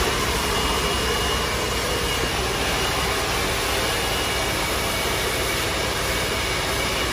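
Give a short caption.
Handheld hair dryer blowing steadily on high as hair is dried over a round brush, with a faint high whine above the rush of air.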